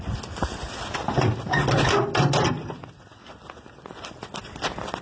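Metal clanking and knocking as the wood furnace's firebox door is unlatched and pulled open, loudest about one and a half seconds in. After that come faint scattered crackles.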